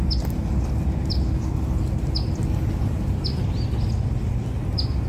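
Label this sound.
bird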